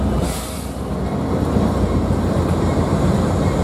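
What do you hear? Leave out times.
A Norfolk Southern freight train rolling past close by: open-top hopper cars with steady wheel rumble, rail-joint clicks and a thin, wavering wheel squeal.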